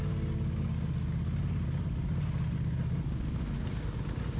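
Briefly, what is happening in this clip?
Motorcycle engine running steadily under way on a rocky dirt trail, heard up close from the bike's own handlebar camera.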